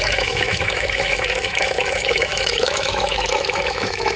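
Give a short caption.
Steady stream of young Black Doctor red wine pouring from a basket press's spout and splashing into the wine pooled in a plastic basin. It is free-run wine draining off as the press is loaded with the fermented grapes, before any pressing.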